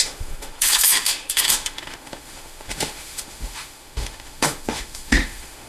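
Stainless-steel seed bowl clinking and clattering against the wire bars of a bird cage as it is handled and set in its holder. There is a quick run of sharp clinks in the first two seconds, then a few scattered knocks.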